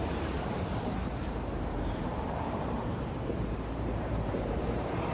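Steady road traffic noise: a low rumble of vehicles passing along the street.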